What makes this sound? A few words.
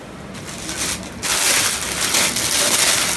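plastic bag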